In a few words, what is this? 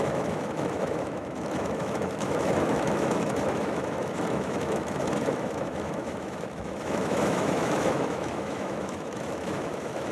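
rain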